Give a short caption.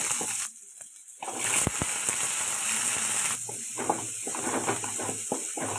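Hot oil sizzling in a metal kadai as curry leaves, shallots and chopped flat beans are fried and stirred.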